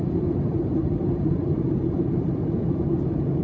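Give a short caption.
Steady low cabin roar inside a Boeing 737 MAX 8 airliner in flight at altitude: airflow over the fuselage and the hum of its CFM LEAP-1B turbofan engines, heard from a window seat. The level holds even, with no changes.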